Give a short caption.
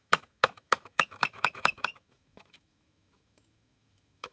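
Sharp taps of a metal tool hammering a nail through a plastic bottle, in quick runs of several blows.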